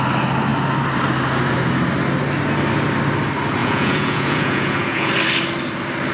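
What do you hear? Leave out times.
T-72 main battle tank driving across soft, muddy ground, its V12 diesel engine running steadily under load.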